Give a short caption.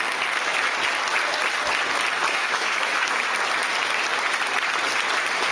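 Audience applauding: a long, steady round of clapping from a large hall crowd that neither swells nor fades.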